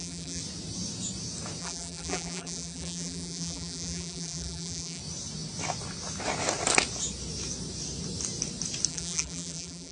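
In-shell peanuts rustling and clicking against a plastic bowl as a chipmunk digs into it, loudest about five and a half to six and a half seconds in, with a few sharp clicks a couple of seconds later. A steady high insect drone runs underneath.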